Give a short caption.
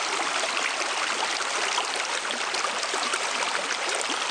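Shallow rocky stream running steadily over stones in small cascades, an even splashing flow of water.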